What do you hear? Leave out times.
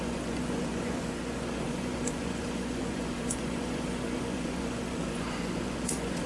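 A few light clicks of small steel rifle trigger parts (trigger, sear and jig pin) knocking together as they are handled.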